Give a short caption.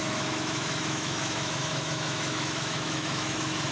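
Small single-cylinder diesel engine running a grass chopper, with a slow pulsing beat over the steady whirr of the spinning chopper.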